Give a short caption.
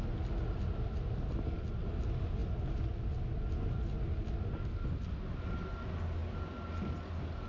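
Wind buffeting an action camera's microphone with tyre rumble on asphalt during a fixed-gear bicycle ride, steady throughout, with a faint thin whine that comes and goes and scattered light clicks.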